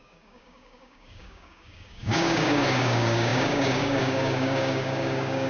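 2008 Lamborghini Gallardo Superleggera's V10 engine starting: a short crank, then it catches a little over two seconds in, flares briefly and settles into a steady fast idle, heard from inside the cabin. The engine is burning a lot of oil, which a fellow owner puts down to leaky valves or cylinder scoring.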